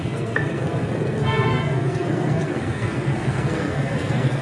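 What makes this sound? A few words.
traffic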